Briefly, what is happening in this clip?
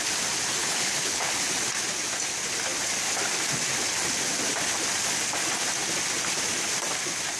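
Hail and heavy rain pelting down on the driveway, the street and a parked Jeep: a dense, steady hiss of countless small hits.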